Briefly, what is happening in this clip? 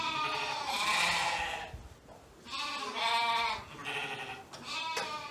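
Shetland sheep and lambs bleating, about six calls in a row, some long and wavering.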